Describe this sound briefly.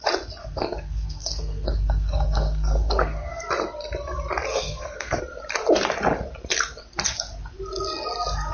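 Close-miked wet chewing and lip smacks from a mouthful of chicken biryani, with many short clicks, and the squish of fingers mixing rice and chicken on the plate.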